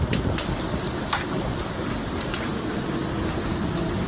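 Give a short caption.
Steady low rumble of restaurant kitchen equipment, with scattered clicks and taps of utensils as shawarma wraps are assembled and rolled.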